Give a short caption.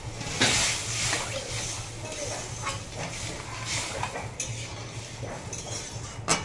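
Crab pieces sizzling in hot oil in an aluminium wok, stirred with a metal spatula.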